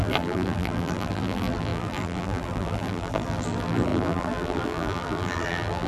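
A flathead screwdriver loosening the lower drain screw on an outboard's gearcase, heard as a few faint clicks over a steady low background rumble.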